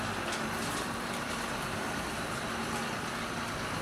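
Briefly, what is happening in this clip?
Heavy Ashok Leyland truck's diesel engine running as it drives off along a rough track.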